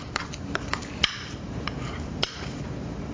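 A metal fork clinking and scraping against a small glass bowl while mixing a thick nut-cheese mixture: irregular sharp clinks, about two a second, over a steady low hum.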